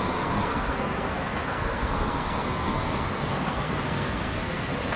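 Steady low rumbling noise from wind and body movement on a chest-mounted GoPro's microphone.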